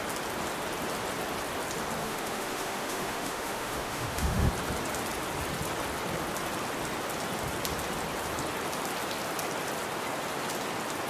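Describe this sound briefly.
Steady rain falling and pattering on surfaces.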